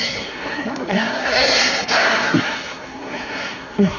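A man puffing on a pipe to get it lit: short breathy puffs and draws over a steady background hiss.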